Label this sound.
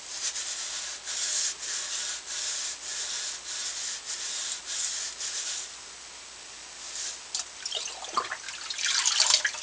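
steel wool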